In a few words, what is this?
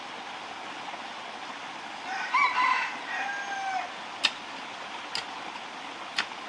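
rooster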